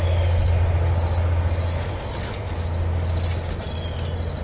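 A cricket chirping steadily, short high chirps about twice a second, over a steady low rumble that is the loudest thing throughout. Dry corn leaves rustle a few times as they are handled.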